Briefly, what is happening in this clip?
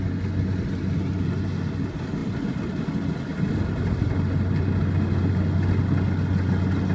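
Rice combine harvester running steadily while it harvests, a continuous engine hum with a faint high whine above it, growing steadily louder as the machine draws near.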